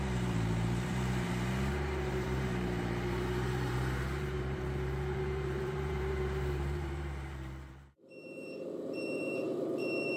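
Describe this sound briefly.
1:14 scale RC skid steer's engine sound revving and dropping as its bucket tips gravel.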